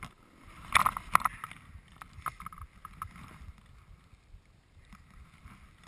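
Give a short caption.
Snowboard sliding and scraping over snow, a rushing hiss full of crackles and scratches that comes in irregular surges as the edges bite.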